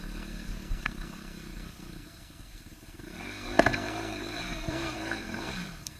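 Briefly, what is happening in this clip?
Yamaha YZ250F's single-cylinder four-stroke engine running as the dirt bike is ridden along a trail.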